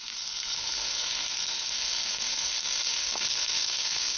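Battered strips deep-frying in hot oil in a wok: a steady, dense sizzle with scattered small pops, fading in at the start.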